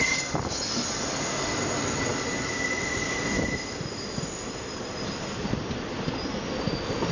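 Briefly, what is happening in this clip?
Train wheels on rails heard at an open coach window: a steady rumble and clatter of wheels over rail joints as another train's coaches pass on the next track.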